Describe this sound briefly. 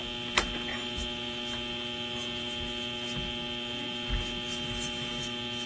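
Steady electrical mains hum, with faint scattered taps and a few louder knocks from a small brush dabbing (stippling) paint onto a wooden decoy.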